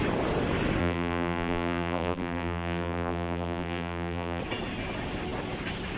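Mumbai suburban local train running, heard from its open doorway: steady noise of wheels on rails with a few clacks, growing gradually quieter.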